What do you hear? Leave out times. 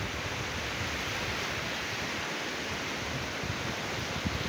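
Steady hiss of wind and sea surf, with wind buffeting the phone microphone in irregular low rumbles.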